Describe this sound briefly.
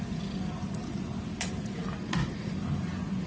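Domestic cat purring steadily, with a few sharp clicks.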